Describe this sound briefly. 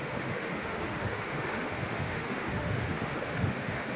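Steady rush of a rocky river running over shallow rapids.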